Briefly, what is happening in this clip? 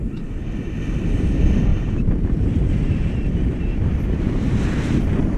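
Airflow of a paraglider in flight buffeting the action camera's microphone.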